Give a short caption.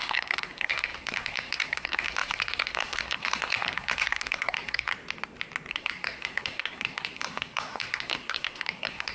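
Continuous typing on an EPOMAKER Galaxy80 full-aluminium mechanical keyboard with PBT keycaps.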